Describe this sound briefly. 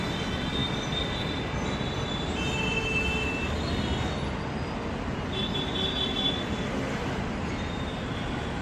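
Steady road traffic noise, an even rumble with faint high squeals over it now and then.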